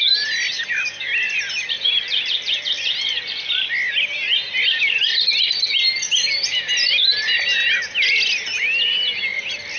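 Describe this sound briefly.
Many small birds chirping at once: a dense chorus of short overlapping chirps that rise and fall in pitch.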